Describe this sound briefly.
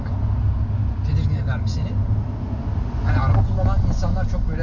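Voices talking over the steady low rumble of road and engine noise inside a moving car's cabin.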